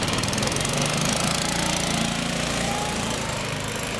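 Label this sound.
scooter engine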